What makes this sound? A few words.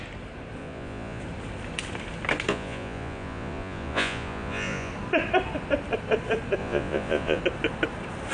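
air cannon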